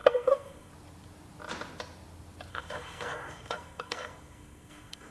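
Steel spanners clicking and clinking on the adjusting nuts of a Massey Ferguson 135 dual clutch as it is being adjusted. A few sharp metal clicks come near the start, then a run of lighter taps and scrapes.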